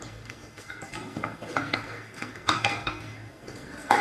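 Tableware clatter: a serving spoon scraping and clinking against steel plates and bowls as curry is served and rice is mixed, four or five separate scrapes and clinks, the sharpest near the end.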